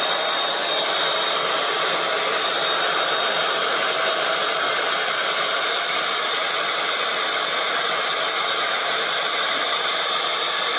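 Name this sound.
hair dryer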